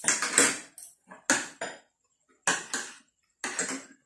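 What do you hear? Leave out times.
Spoons and forks scraping and clinking on plates as several people eat.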